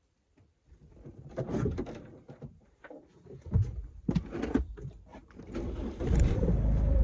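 A passenger getting into a car: clicks, knocks and seat rustling as the door is worked and someone climbs in, with a low outdoor rumble coming in through the open door and a loud sharp knock near the end.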